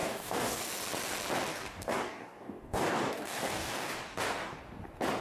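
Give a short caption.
Fireworks going off in rapid succession.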